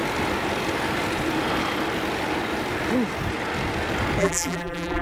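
Steady rush of wind over the microphone together with tyre noise from a bicycle ridden along a paved road.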